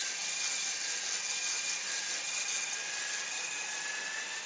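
Electric drill running steadily, spinning a stone cylinder hone inside a bore of a Saab 99 Turbo four-cylinder engine block: a motor whine that rises slightly in pitch over a steady grinding hiss of the stones on the cylinder wall. The bore is being honed to remove scratches, nicks and a lip at its lower edge and to leave a crosshatch finish.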